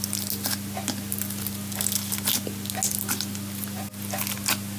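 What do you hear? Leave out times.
Foam-bead slime (floam) crunching and clicking as fingers press into and knead it.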